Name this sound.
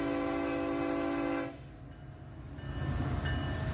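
freight train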